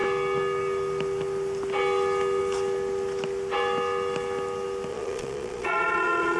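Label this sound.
church bell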